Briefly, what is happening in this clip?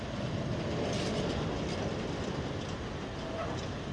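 Open gondola freight wagons rolling past on the track, their wheels rumbling steadily and clacking over rail joints in scattered sharp clicks.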